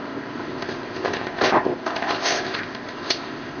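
Cardboard box being opened by hand: sharp scraping noises as the lid flap is pulled up about one and a half seconds in, then lighter rustling of the cardboard and a small click near the end.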